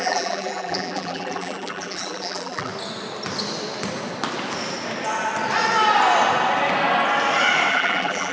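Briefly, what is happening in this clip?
Basketball game sounds echoing in a sports hall: a ball bouncing on the hardwood court and voices shouting.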